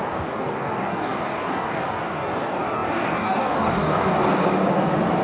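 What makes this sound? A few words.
semi-truck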